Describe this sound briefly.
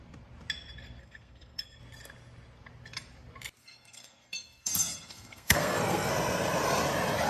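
A few scattered clinks of metal tools.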